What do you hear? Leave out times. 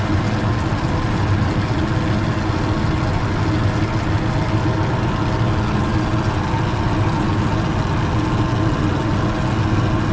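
Tractor engine running steadily at a constant speed.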